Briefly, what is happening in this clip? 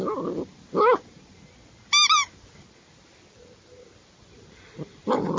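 German Shorthaired Pointer puppy giving short barks and yips.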